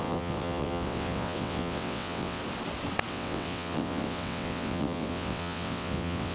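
Heavy rain pouring down steadily in a thunderstorm, with a low rumble of thunder underneath.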